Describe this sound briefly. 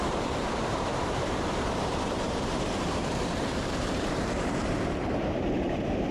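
Fast mountain stream rushing over rocks, a loud, steady rush of water.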